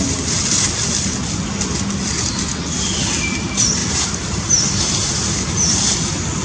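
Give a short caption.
Outdoor ambience: a steady low rumble like distant road traffic, under the crackle of dry leaves being handled.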